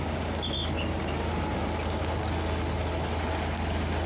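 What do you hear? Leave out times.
Fishing vessel's machinery running, a steady low drone under an even rushing noise.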